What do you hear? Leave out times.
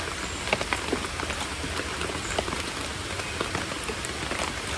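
Steady rain falling on a creek, an even hiss with scattered sharp taps of single drops landing close by at irregular moments.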